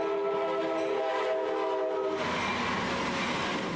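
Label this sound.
train horn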